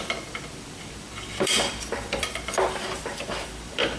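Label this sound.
PCIe riser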